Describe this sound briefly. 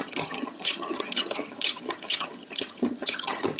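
A person eating a fried chicken lollipop close to the microphone: biting, chewing and pulling the meat off the bone.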